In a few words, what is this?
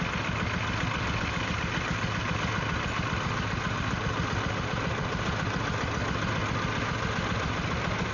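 tractor engine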